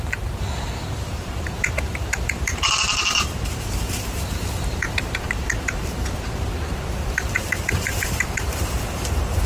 Soundscapes > Nature
Bottlefeeding Lance 04/28/2023
Bottle feeding baby lamb
Baby-lamb, bootle-feeding, farmland, field-recordings